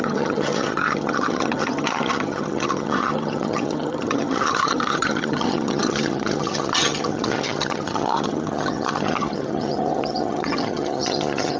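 Rottweiler puppy biting and chewing at a raw egg, its shell crunching in irregular clicks and cracks.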